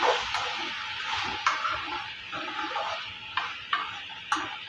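Diced ridge gourd being stirred with a spatula in a hot pan: the pieces sizzle while the spatula scrapes and clicks against the pan about once a second.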